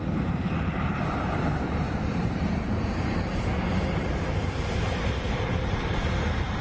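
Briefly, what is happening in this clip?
Boeing 737 airliner's jet engines running as it rolls along the runway: a steady, loud rumble.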